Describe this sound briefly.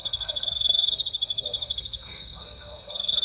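Night insect chorus: crickets trilling steadily.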